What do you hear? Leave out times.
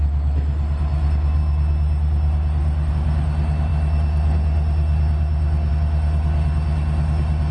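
Norfolk Southern EMD SD60E diesel locomotive No. 911 rolling slowly past, its engine running with a loud, steady low drone and a faint high whine.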